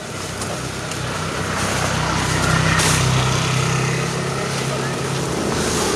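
An engine running steadily, its low hum growing louder from about two seconds in, with a sharp click about three seconds in and voices in the background.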